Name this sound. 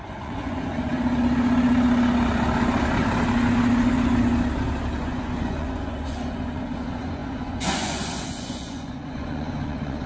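garbage truck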